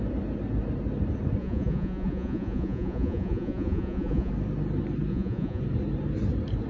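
A steady low rumble with a few faint ticks near the end.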